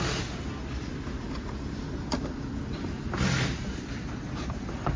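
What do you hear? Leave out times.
Hands handling the pickup cab's plastic interior trim, the dashboard around the glove box and the sun visor.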